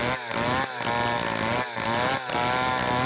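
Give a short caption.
Two-stroke chainsaw running under load, its chain ripping lengthwise through a squared log to saw out a plank.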